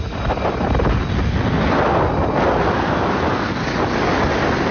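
Wind buffeting the microphone of a phone filming from a moving car: a loud, uneven rushing noise.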